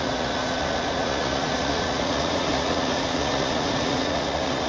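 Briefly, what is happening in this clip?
Twin-motor FPV model airplane in flight, heard from its onboard camera: a steady whine from the motors and propellers over rushing air noise.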